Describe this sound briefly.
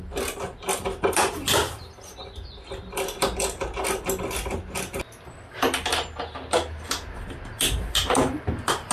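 Irregular clicks and short metallic rattles of a hand tool working on the fixings of a ceiling-mounted van air-conditioning unit.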